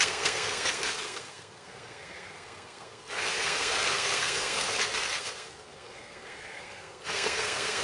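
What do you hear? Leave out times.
A person blowing long, steady breaths into a smouldering tinder bundle to bring the ember to flame.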